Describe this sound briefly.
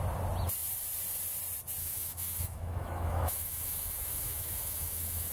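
Air-fed paint spray gun hissing as its trigger is pulled to test the spray pattern: a quick run of about six short blasts.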